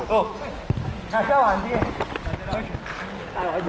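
Men's voices shouting in short calls across a small-sided football pitch, with a single sharp thud a little under a second in.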